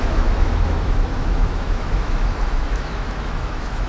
all the mornings of the ... - feb 24 2013 sun